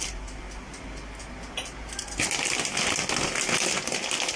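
Plastic bag of grated cheese crinkling as it is handled and shaken to sprinkle the cheese, faint at first and much louder from about halfway in.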